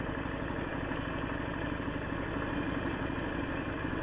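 Harley-Davidson Sportster 1200's air-cooled V-twin engine idling steadily.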